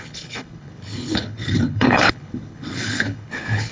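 Pen scratching marking lines across a wooden block along a wooden yardstick, a series of short rubbing strokes on the wood. The loudest is one sharp, rasping stroke about two seconds in.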